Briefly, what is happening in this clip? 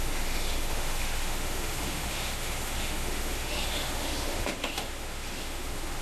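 Thick onion-tomato butter chicken sauce sizzling in a frying pan as it is stirred with a wooden spatula.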